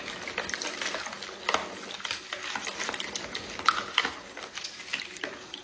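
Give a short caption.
A spoon stirring water with soup mix in a plastic bowl: liquid sloshing, with many small clicks and scrapes of the spoon against the bowl.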